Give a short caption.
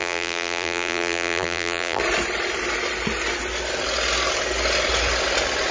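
Cordless hedge trimmer with 24-inch dual-action blades running steadily, its electric motor driving the reciprocating blades through leafy branches.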